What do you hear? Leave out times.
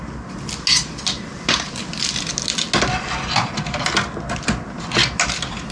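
Scattered light plastic clicks and knocks of a corded computer mouse's cable being unwound and its USB plug pushed into the back of a mini desktop computer.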